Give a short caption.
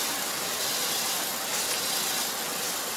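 Rice combine harvester running steadily: an engine drone under a constant high hiss.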